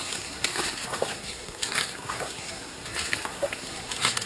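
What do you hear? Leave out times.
Footsteps through shallow water and wet grass on a flooded trail.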